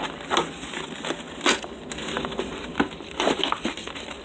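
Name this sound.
paper wrapping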